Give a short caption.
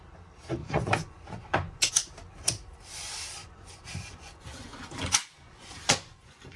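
Irregular knocks, taps and clatter of a ceiling trim strip being handled and pressed into place inside a van's interior.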